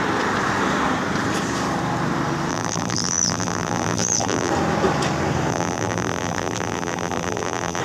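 Steady hum of motor-vehicle noise, with two short high chirps about three and four seconds in.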